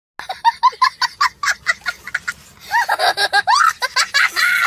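A child laughing: a quick run of short giggles, then, about three seconds in, longer laughs that rise and fall in pitch.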